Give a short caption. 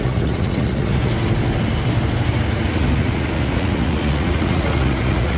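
Truck engine and road noise heard inside the cab while driving, steady throughout.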